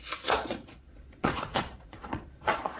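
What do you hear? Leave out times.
Paper packaging being handled and torn open: a string of sharp crinkles and rips.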